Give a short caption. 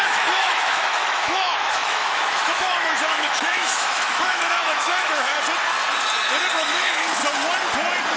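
Football stadium crowd cheering and shouting, a dense, steady mass of many voices heard through the TV broadcast sound.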